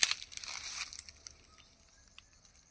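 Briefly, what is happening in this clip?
Dry chili plants and leaves rustling and crackling in a few short bursts as they are pushed through and handled.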